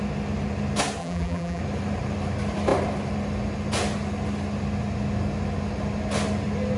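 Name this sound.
soda cans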